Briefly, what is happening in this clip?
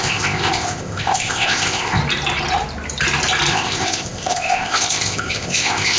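Bathroom sink tap running while cleanser is splashed and rinsed off the face by hand.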